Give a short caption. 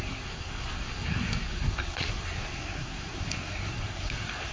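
Double-bladed kayak paddle stroking through the water: repeated splashing and dripping from the blades, with a few sharp clicks, over a steady low rumble.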